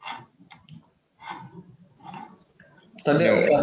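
A few faint, short clicks over a quiet line, then a man's voice begins near the end.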